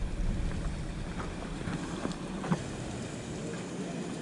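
Wind rumbling on the microphone over water lapping around an inflatable paddleboard, with a light knock a little before three seconds in.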